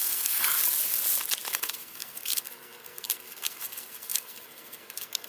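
Water spraying and splashing onto a person's clothes and body, a steady hiss that dies down about one and a half seconds in. After it come scattered wet pats and small splashes as he is scrubbed by hand.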